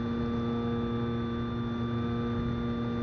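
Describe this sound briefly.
Electric motor and propeller of a 2000 mm Super Skysurfer RC plane, heard from its onboard FPV camera: a steady whine over wind rush.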